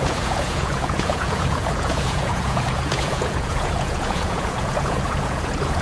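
Steady rushing background ambience, like flowing water, with a faint low hum underneath.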